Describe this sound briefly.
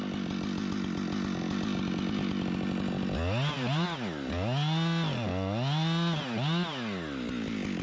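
Gas chainsaw cutting into the base of a large redwood trunk.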